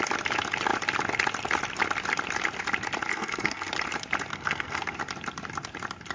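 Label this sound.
applause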